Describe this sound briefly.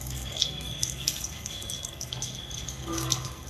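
Shampoo water dripping and splashing onto a wet concrete floor as it is poured and worked by hand into a dog's wet coat, in many small scattered drips and splashes.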